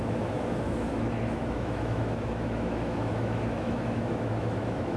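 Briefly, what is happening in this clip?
Steady hum and drone of a stationary E233-series electric train's onboard equipment running while it stands at a platform.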